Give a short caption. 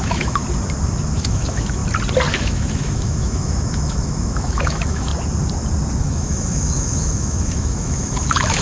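Kayak on shallow water: a steady low rumble of wind and water.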